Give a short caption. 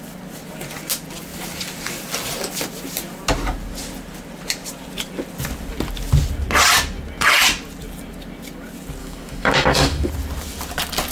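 Plastic shrink-wrap being torn and crumpled off a trading card hobby box, with crinkling as the foil card packs are handled and pulled out.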